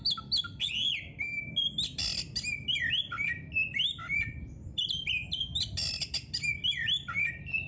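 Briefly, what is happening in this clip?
Black-breasted oriental magpie-robin (kacer) singing: long, varied phrases of whistles and harsh squawky notes, broken by short pauses.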